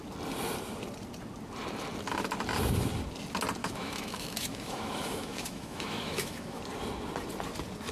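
Scissors snipping and hyacinth stalks and leaves being handled: scattered faint clicks and rustles, busiest around three to four seconds in.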